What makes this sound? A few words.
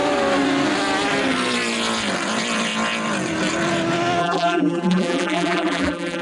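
race car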